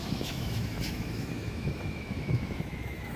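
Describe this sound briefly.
City street traffic: a vehicle rumbling past.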